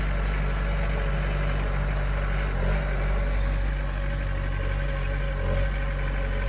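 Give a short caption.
Small Komatsu bulldozer's diesel engine running steadily as it works, pushing soil.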